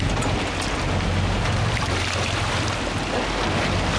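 Water splashing and churning as a hooked striped marlin thrashes at the surface beside the boat.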